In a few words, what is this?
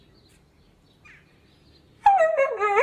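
dog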